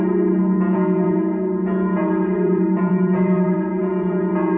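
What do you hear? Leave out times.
Full peal of four steel church bells cast by Böhler of Kapfenberg in 1922, tuned E-flat, F, G and B-flat, swinging and striking in overlapping rhythms.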